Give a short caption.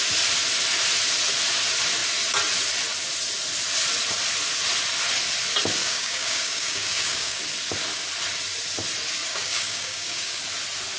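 Onions, mushrooms, ham and red pepper frying in olive oil in a stainless steel pot, sizzling steadily as fresh greens are stirred in with a wooden spoon, with a few sharp clicks of the spoon against the pot.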